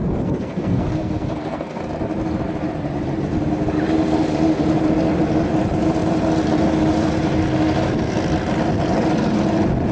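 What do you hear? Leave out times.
Drag-racing motorcycle engines running at the starting line.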